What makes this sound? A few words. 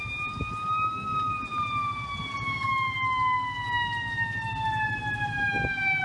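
fire engine siren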